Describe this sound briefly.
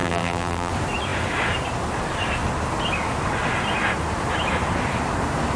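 Outdoor ambience: a steady low background rumble with scattered short chirps from birds.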